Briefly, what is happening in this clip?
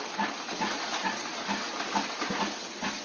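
Bicycle-driven table-top rice huller running as rice is fed in.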